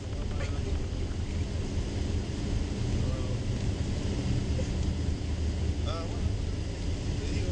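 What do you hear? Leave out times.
Long-distance coach bus driving along the highway, heard from inside the cabin: a loud, steady low drone of engine and road noise.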